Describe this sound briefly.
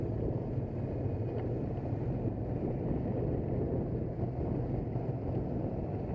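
Motorcycle engine running steadily at cruising speed, heard from on the bike itself as it is ridden along a rough lane.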